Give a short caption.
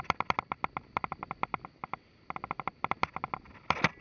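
Mountain bike (a Mongoose XC Salvo Comp full-suspension) rattling and knocking as it rides over a bumpy dirt-and-grass trail, a rapid, irregular patter of small knocks.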